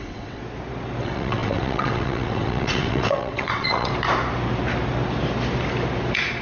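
Fork clinking and scraping on a ceramic plate, with scattered sharp clicks over a steady low room hum.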